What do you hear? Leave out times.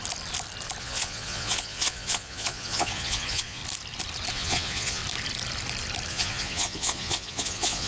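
Menpachi (soldierfish) being descaled.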